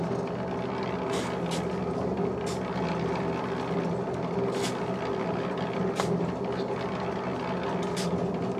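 Small portable drum concrete mixer running steadily with a constant hum while it is loaded with sand for dry mortar. A few short scrapes of shovels scooping sand are heard over it.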